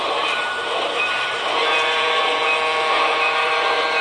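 Model locomotive's onboard sound system running, with a sustained multi-note warning signal starting about two seconds in and held through the end.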